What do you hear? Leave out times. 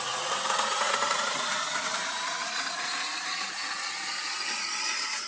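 A power tool working wood.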